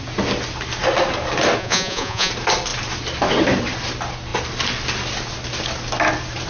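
Students cutting paper with scissors and handling paper: irregular snips, clicks and rustles in a small classroom.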